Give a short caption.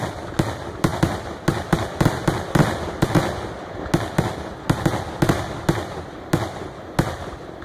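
Aerial fireworks display.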